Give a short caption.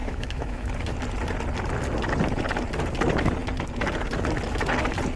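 Mountain bike riding along a rough trail: steady tyre noise with many small rattles and clicks, and wind rumbling on the microphone.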